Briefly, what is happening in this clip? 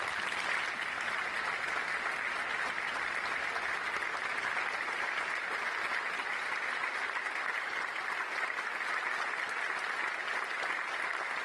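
Large concert audience applauding.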